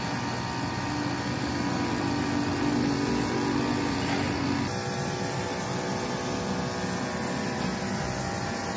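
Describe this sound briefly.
Compressed-air paint spray gun hissing steadily as it sprays, with a steady mechanical hum underneath.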